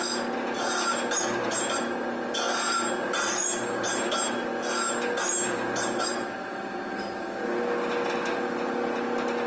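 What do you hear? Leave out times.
Rod cap cutter running with a steady motor hum while a factory GM big-block Chevy connecting rod is clamped and fed across its cutter.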